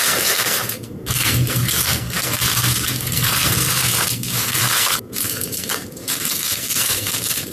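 Aluminium foil crinkling and rustling in irregular bursts as hands roll it tightly around a log and twist its ends shut, broken by two short pauses.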